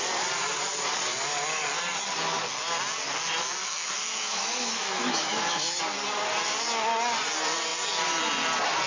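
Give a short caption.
Several electric 1/10-scale 2WD remote-control buggies racing on a dirt track, their motors whining in overlapping tones that rise and fall with the throttle, over a steady hiss from the track.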